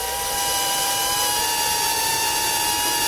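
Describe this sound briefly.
Small FPV cinewhoop drone's motors and propellers whining at a steady high pitch.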